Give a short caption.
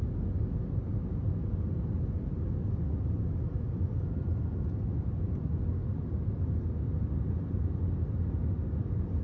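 Steady low rumble of engines and airflow inside the cabin of an Airbus A321 airliner, even throughout with no distinct thumps or changes.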